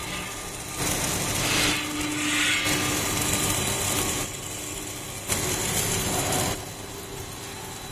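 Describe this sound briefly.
Corn-chip production line machinery running, built around a twin-screw extruder.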